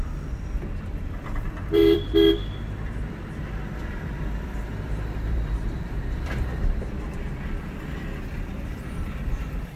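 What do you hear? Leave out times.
Low steady rumble of a car driving, heard from inside the cabin.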